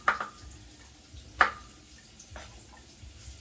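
Kitchen knife cutting okra pods in half on a wooden chopping board: about six or seven irregular sharp taps of the blade on the board, each with a short ring, the loudest near the middle.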